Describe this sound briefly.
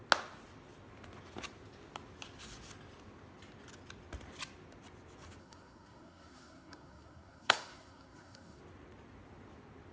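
Handling of a fabric flip wallet phone case.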